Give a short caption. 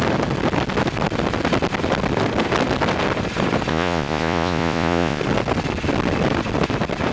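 BSA WM20's single-cylinder side-valve engine running steadily as the motorcycle rides along a wet road.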